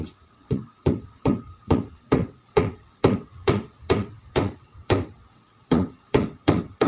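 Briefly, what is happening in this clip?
Claw hammer striking the edge of a homemade stepper's green-painted wooden top, firming up a loose board.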